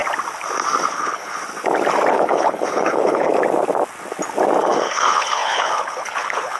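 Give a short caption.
A hooked trout splashing at the water's surface, in repeated bursts of splashing.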